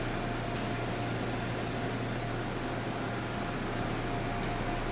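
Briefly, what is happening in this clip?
Steady interior hum of a Seoul Subway Line 7 electric train car standing at a platform.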